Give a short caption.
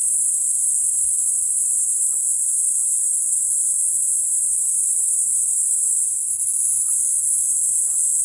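Platypleura kuroiwae (Kuroiwa's niinii cicada) singing: a loud, continuous, shrill high-pitched buzz.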